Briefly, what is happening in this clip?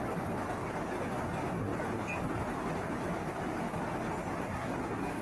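Steady background noise, a low even rumbling hiss with no distinct events.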